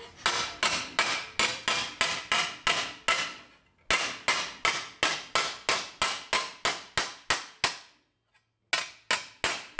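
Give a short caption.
A radiused hammer striking a small piece of sheet metal held on a section of railroad rail used as an anvil.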